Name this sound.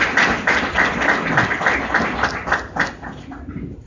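applause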